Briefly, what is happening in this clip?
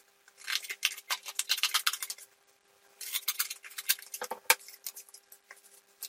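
Scissors cutting through a sheet of cardboard in four runs of quick snips.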